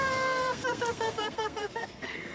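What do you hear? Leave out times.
High-pitched squeals of excitement from someone sliding down a snowy hill on a sled.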